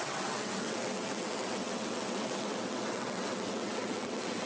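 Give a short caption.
Steady jet engine and airflow noise heard inside the cockpit of a T-45 Goshawk trainer in flight, its single Adour turbofan giving a constant rushing noise with a hum of several steady tones.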